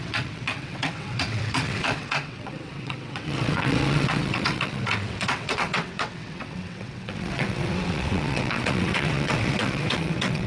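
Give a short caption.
Claw hammer driving nails into pallet-wood boards: sharp strikes in quick runs of several blows, with short pauses between runs.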